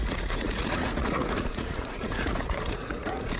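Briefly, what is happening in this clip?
Mountain bike riding down a rough dirt trail, heard from an action camera on the bike or rider. Tyres crackle continuously over dirt and roots while the bike clatters and rattles, over a steady low rumble.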